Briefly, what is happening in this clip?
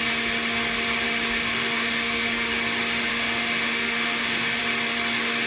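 Electric centrifugal juicer's motor running steadily, a constant hum and whine that holds one pitch.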